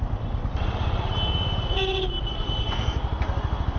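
Honda CB350's single-cylinder engine running with a steady low beat, while vehicle horns toot in the surrounding traffic, the loudest a short honk about two seconds in.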